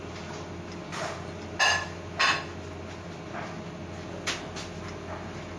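Two sharp metallic clanks about half a second apart, each ringing briefly, with a few lighter knocks, as the V-belt pulley on a Salva planetary mixer's open drive is handled and worked into place.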